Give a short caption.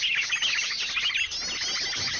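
Noisy chorus of many sooty-headed bulbuls (kutilang) chattering and calling over one another, a rowdy lure recording meant to draw in wild bulbuls.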